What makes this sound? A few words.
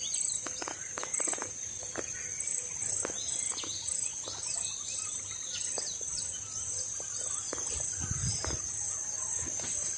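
insect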